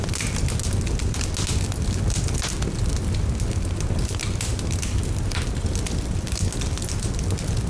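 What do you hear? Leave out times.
Wood fire crackling in a fireplace: irregular sharp pops and snaps over a steady low rumble of the flames.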